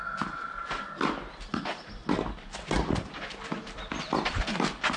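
Tennis ball being struck and bouncing on a clay court: a series of sharp knocks at irregular spacing, with footsteps on the clay. A steady high tone stops about a second in.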